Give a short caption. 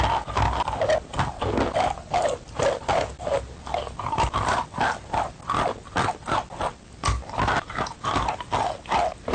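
Close-miked wet crunching and chewing of chunks of clay dipped in wet clay slurry.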